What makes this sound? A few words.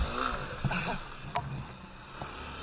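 motorcycle engine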